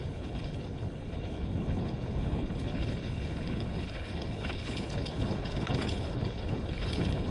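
Mountain bike rolling fast down a loose, stony dirt trail: steady wind rush on the microphone over tyre noise on gravel, with scattered small clicks and rattles from the bike over bumps and one sharp knock about five and a half seconds in.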